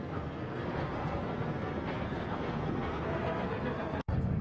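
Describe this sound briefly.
Steady noise of a moving harbour ferry, its engine running with wind on the microphone.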